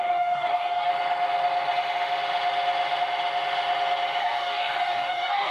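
O scale model freight cars rolling on curved 3-rail O gauge track, a steady clattering rush with a steady high whine over it that fades about five seconds in.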